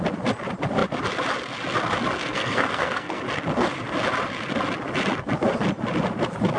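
Wind blowing across the microphone: a loud, uneven rushing noise that swells and dips.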